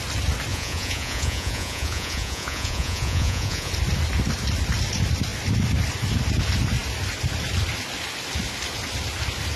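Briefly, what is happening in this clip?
Heavy rain pouring steadily onto the ground and roofs, an even hiss throughout.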